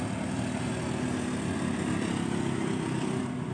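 Small motor-scooter engine running under load on a steep uphill climb, struggling to pull up the slope; bystanders think it is probably running out of fuel.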